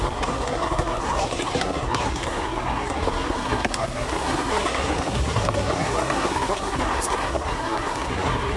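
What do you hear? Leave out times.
A fat bike's 4.8-inch Maxxis Colossus tyres rolling over rocky gravel singletrack: a steady, dense rumble with scattered clicks and rattles from the bike, and wind buffeting the microphone.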